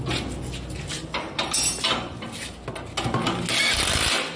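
Metal clanking and knocking, followed near the end by two louder bursts of harsh noise, each about a second long.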